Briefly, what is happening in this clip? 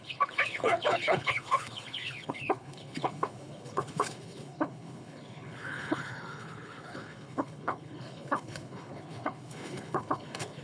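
A hen and a rooster clucking in short, scattered clucks.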